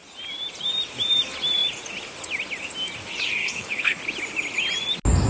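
Several birds singing and calling in woodland: short chirps and whistled notes over a very high, faint ticking that repeats about four times a second. Near the end it cuts suddenly to a steady low rumble with a constant high insect trill.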